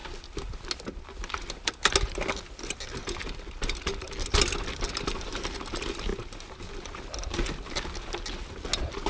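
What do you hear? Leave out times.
Mountain bike riding over rough dirt singletrack: tyres rolling on dirt and stones, with the bike rattling and clattering over bumps in many sharp, irregular knocks.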